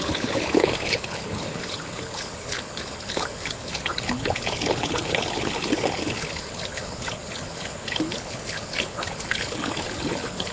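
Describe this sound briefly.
Water trickling and lapping at a pond's edge, a steady wash of sound speckled with many small splashy clicks.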